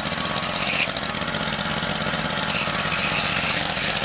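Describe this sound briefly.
Small engine of a walk-behind Christmas-tree stem-pruning machine running steadily.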